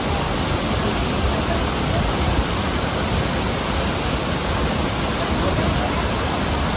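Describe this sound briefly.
White water rushing over a river weir and rocky falls: a steady, even rush of falling water.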